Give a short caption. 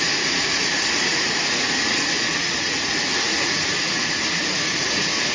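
Sawmill band saw cutting steadily through a large padouk log: a loud, even, mostly high-pitched hiss of the blade tearing through the wood, with no break.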